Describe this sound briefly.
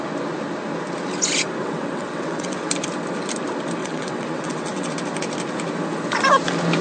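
Scattered light clicks and taps of parts and tools being handled while an e-bike is assembled, over a steady background hiss.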